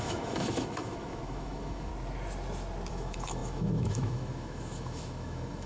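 Sharp clicks as the Ford Taurus SHO's console gear selector is moved into gear about half a second in. Then a low steady hum inside the cabin as the car pulls away slowly, with a low thump about three and a half seconds in.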